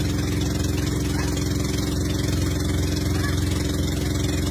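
Outrigger boat's engine running steadily at an even pitch.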